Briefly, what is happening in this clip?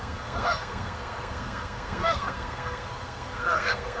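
Canada geese honking.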